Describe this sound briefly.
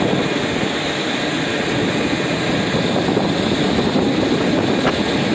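Steady, loud roar of airport apron ambience: strong gusty wind on the microphone mixed with jet aircraft noise.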